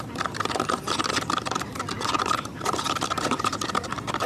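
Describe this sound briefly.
Wooden stick stirring and scraping thick tinted epoxy resin in a cut-down plastic jug.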